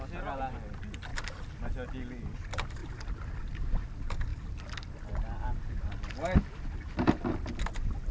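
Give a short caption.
Steady low rumble of wind and sea on a small outrigger fishing boat at sea, with voices calling out now and then and scattered knocks.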